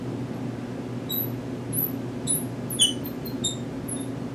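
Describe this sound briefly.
Marker squeaking on a lightboard's glass as lines and letters are written.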